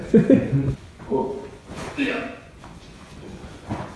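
A man's voice: a few short, untranscribed utterances with quiet room sound between them.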